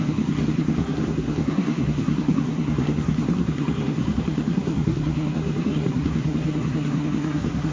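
A steady, low motor hum with a fast, even pulse, running without change.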